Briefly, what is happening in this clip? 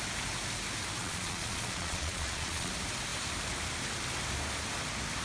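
Road traffic on a city street: car engines passing with a low, uneven rumble.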